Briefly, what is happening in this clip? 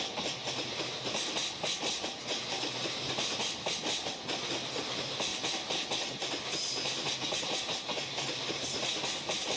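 A long rake of Chiki flat wagons loaded with rails rolls past, its wheels clattering steadily and evenly on the track.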